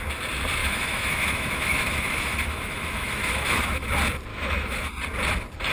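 Wind rushing over the microphone of a paraglider in flight: a steady roar of airflow noise that swells and dips in gusts in the second half.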